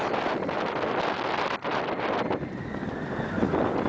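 Wind rushing over the microphone of a rider on a moving steel roller coaster, mixed with the train's running noise on the track; loud and steady, easing a little in the second half.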